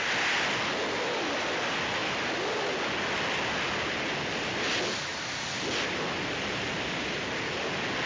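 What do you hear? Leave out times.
Loud rushing wind buffeting the microphone of a camera worn by a wingsuit flier in freefall.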